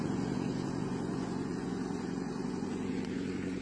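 Jeep engine running steadily at an unchanging low speed.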